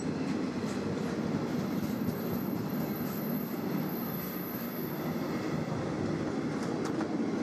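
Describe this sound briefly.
Freight train of Cargowaggon bogie vans rolling steadily past, a continuous rumble and clatter of wheels on the rails.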